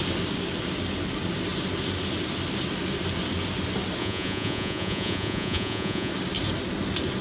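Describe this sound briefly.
Sweet potato leaves sizzling as they are stir-fried in a wok, with a wooden spatula tossing them, over a steady low hum.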